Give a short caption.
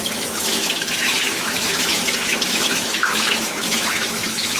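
Kitchen faucet running steadily into a stainless steel sink, the stream splashing over a whole gutted sea bass as hands rinse the leftover blood out of its belly cavity.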